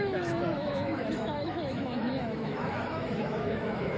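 A high, gliding speaking voice over the background chatter of a crowded restaurant dining room.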